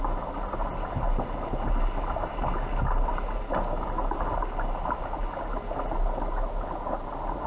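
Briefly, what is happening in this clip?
Steady rush of wind and water heard from a camera mounted at the top of a small sailboat's mast.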